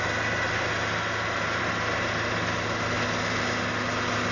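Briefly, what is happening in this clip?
Cat Challenger 55 tracked tractor's diesel engine running at a steady pace under load.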